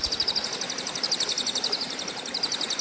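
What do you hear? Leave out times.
White-rumped shama singing a varied run of short whistled, slurred and chattering phrases over the steady rush of a stream.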